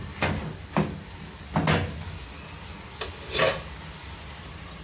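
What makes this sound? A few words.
frying pan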